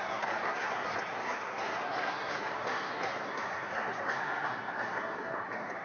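Audience applauding, a steady dense clapping that begins to die away near the end.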